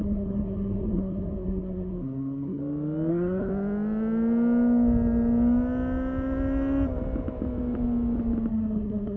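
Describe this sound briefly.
A 2004 Honda CBR600RR's 600 cc inline-four, breathing through a LeoVince slip-on muffler with no catalytic converter, pulling under way with wind rush underneath. The engine pitch climbs and drops back again and again.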